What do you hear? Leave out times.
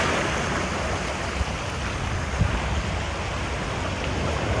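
Small waves breaking and washing over rocks and sand at the shoreline.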